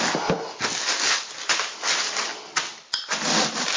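Wooden rolling pin rolled over oven-dried bread slices in a plastic zip-top bag, crushing them into crumbs with a dense crackle and plastic crinkling. After a short pause about three seconds in, the bag rustles as it is picked up and opened.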